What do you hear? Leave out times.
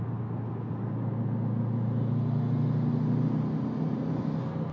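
2011 Subaru WRX's turbocharged flat-four engine and intake heard from inside the cabin while driving.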